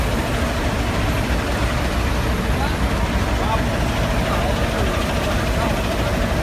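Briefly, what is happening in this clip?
Coach bus engine idling close by: a steady low rumble with a constant hum, unchanging throughout.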